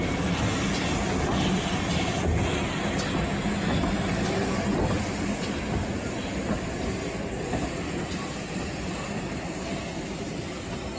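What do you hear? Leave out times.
GWR Hall-class steam locomotive No. 4953 moving slowly past at close range, its wheels clicking irregularly over the rail joints.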